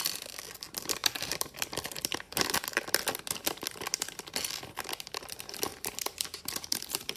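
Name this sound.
plastic bag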